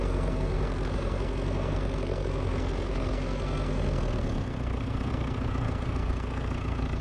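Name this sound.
tractor engine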